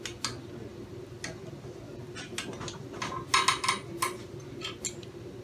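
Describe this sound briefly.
Light, irregular metal clicks and taps of hand tools and parts as the mini valve on a pneumatic power hammer is worked on.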